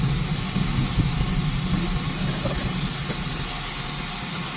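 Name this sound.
car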